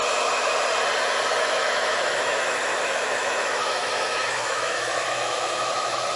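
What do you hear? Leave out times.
A handheld hair dryer runs steadily, blowing fluid acrylic paint out across a canvas. Its rushing sound changes in tone several times.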